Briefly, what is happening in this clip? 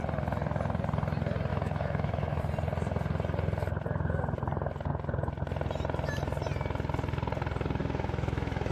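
Helicopter flying in low to land, its rotor and engine noise steady and loud with a fast low beat.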